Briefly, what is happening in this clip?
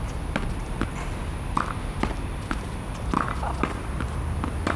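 Tennis ball being hit against a practice wall.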